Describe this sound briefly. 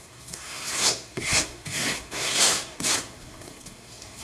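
Hands kneading marshmallow fondant on a silicone baking mat dusted with powdered sugar.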